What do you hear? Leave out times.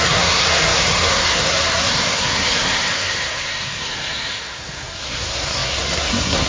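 Large farm tractor's diesel engine running hard under heavy load while dragging a tractor-pulling weight-transfer sled.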